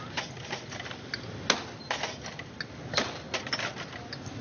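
Glass soda bottles clinking and knocking as they are handled, a string of sharp glassy clicks. The loudest crack comes right at the start, as a bottle is popped open and sprays fizz; another sharp knock follows under two seconds later.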